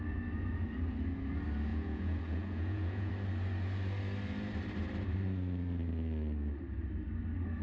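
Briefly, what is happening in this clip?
Race truck's engine heard from the in-car camera.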